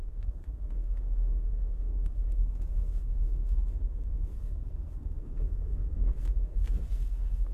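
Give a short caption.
Steady low rumble of a moving vehicle, road and wind noise on the camera.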